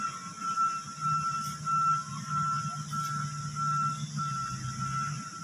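Heavy earthmoving machine's reversing alarm beeping, about two beeps a second, over the low drone of an engine running.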